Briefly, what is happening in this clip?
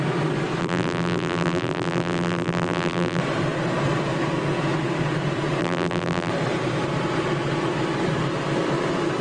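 Helicopter in flight heard from inside the cabin: loud, steady engine and rotor noise that does not change.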